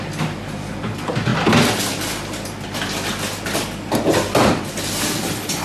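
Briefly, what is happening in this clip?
A stainless steel pot knocks and clanks on the glass top of an induction cooktop, and its metal control knob is handled and turned, in about six separate knocks.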